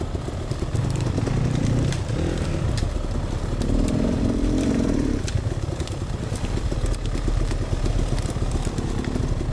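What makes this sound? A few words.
motorcycle engine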